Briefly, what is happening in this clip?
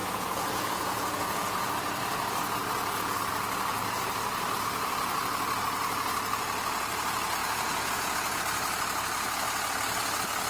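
The truck's Cummins 5.9-litre diesel engine idling steadily, with a steady whine held over the engine note.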